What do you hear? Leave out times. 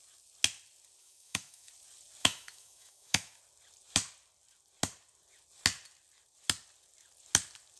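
Axe chopping into the base of a green poplar trunk.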